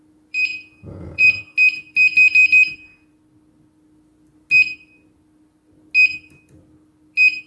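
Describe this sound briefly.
CNY embroidery machine's control panel giving short high key-press beeps as the list of designs read from a USB flash drive is scrolled.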